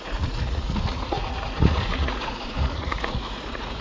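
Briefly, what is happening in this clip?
Mountain bike riding down a rough gravel road, its tyres crunching and the bike rattling and knocking over the bumps with its front suspension fork locked out, under heavy wind buffeting on the microphone.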